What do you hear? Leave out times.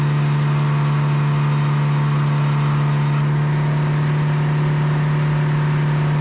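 Circular sawmill running: a loud, steady low hum from the power unit and the spinning head saw as it saws boards from a big poplar log.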